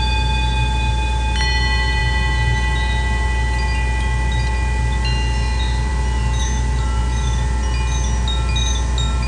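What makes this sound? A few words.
chimes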